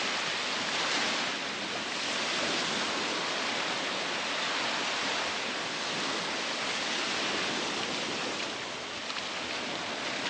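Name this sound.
surf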